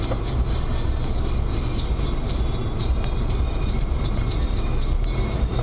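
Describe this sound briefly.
Steady low rumble of a car's engine and cabin, recorded by a dashboard camera while the car waits in traffic.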